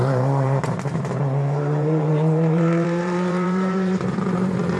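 Subaru Impreza rally car's turbocharged flat-four engine accelerating hard out of a tight bend, its pitch climbing steadily. There are a few sharp cracks about a second in, and the revs drop with an upshift about four seconds in.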